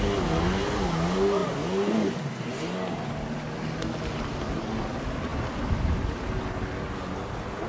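Engine of a fast powerboat or personal watercraft running at speed across the water, its pitch swinging up and down. It fades about two and a half seconds in and comes back near the end, over a steady rush of wind and water.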